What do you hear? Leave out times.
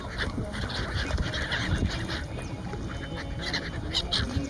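A flock of gulls, mostly black-headed gulls, calling while scrambling for food: many short calls overlapping one another.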